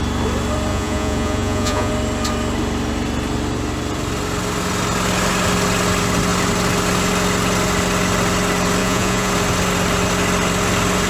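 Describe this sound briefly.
Engines and machinery of a thermoplastic road-marking truck running steadily.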